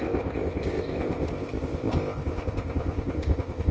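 Royal Enfield Classic 500's air-cooled single-cylinder engine running at low revs, with a quick, even pulse and a few light clicks.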